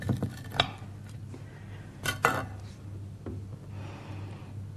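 Kitchen knife clinking and scraping against ceramic plates a few times as slices of nut roast are cut and lifted onto a serving plate; the loudest clatter comes a little over two seconds in.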